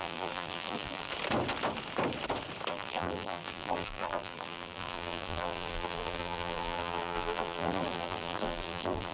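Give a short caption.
Hail and rain pelting down, a dense, continuous patter of small hits.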